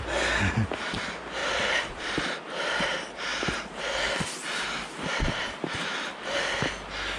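A hiker breathing hard and fast while climbing a steep snowy path, about two heavy breaths a second, with a few sharp clicks between them.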